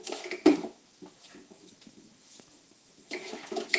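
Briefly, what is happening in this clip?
A kitten's frantic play: irregular clattering knocks, scrapes and scrabbling as it tears around a tubular metal chair frame.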